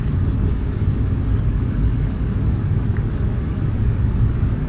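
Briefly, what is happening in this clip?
Steady low background rumble.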